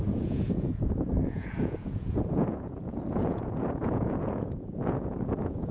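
Wind buffeting an action camera's microphone: a loud, gusting low rumble, with a short higher sound about one and a half seconds in.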